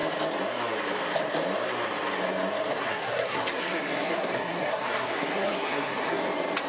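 Lada 2107 rally car's four-cylinder engine revved again and again while the car stands still, the pitch rising and falling about once a second, heard from inside the cabin. A sharp click near the end.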